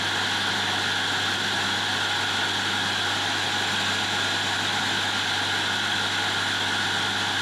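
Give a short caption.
Truck-mounted borewell drilling rig running steadily, its engine and compressor noise continuous and unchanging.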